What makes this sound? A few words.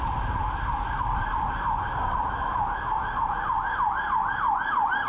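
siren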